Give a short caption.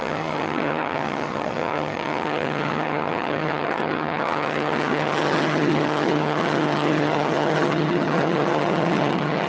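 Lockheed Martin F-35 fighter's single Pratt & Whitney F135 turbofan, loud and continuous as the jet flies its display and climbs away.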